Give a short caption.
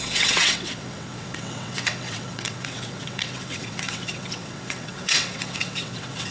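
Handling of a plastic DVD case and its paper booklet: scattered short rustles and clicks, with two sharp plastic clicks.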